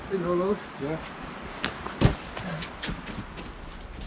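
A short wordless voice sound from a climbing effort, then a run of scuffs and knocks of hands and shoes working on the rock, the loudest a single heavy thump a little after two seconds in.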